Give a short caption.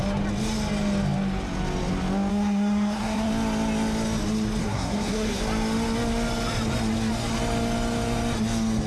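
Renault Clio Williams rally car's 2.0-litre 16-valve four-cylinder engine heard from inside the cabin, running hard at high revs, its pitch rising and falling with the throttle and gears.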